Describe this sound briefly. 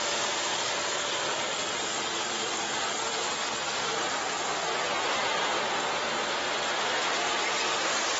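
ISEKI Japan-series rice combine harvester running close by while cutting rice, its engine, cutter and threshing mechanism making a loud, steady mechanical din.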